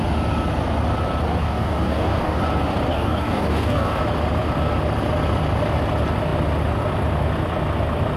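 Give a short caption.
A diesel semi-truck pulling a double-trailer road train reverses with its engine running low and steady.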